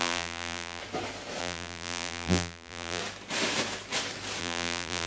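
Thin plastic wrapping rustling and crinkling as a stand mixer's wire whisk attachment is unwrapped, with a sharp knock about two seconds in.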